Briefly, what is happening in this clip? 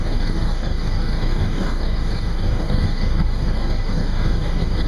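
Helicopter cabin noise: the steady drone of the engine and rotor.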